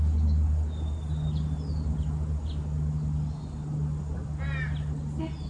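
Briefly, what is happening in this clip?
Birds calling over a steady low hum.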